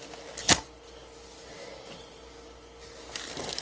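Close handling noise from picking up a metal dagger: one sharp click about three-quarters of a second in, then a quick run of small clicks and rustles near the end.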